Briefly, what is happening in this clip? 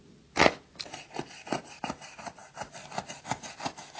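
Hands handling and cutting apart an Adidas Yeezy Boost 350 V2. The knit upper and foam rub and scrape, and a blade cuts where the upper meets the Boost midsole, with many irregular small clicks.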